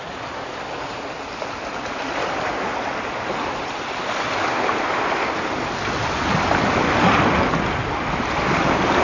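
Small waves washing against an icy, snow-covered shore, swelling louder in the second half, with wind rumbling on the microphone.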